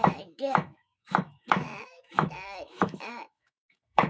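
Kitchen knife chopping a green bell pepper on a wooden cutting board, a series of sharp strikes, with a person's voice sounding over it.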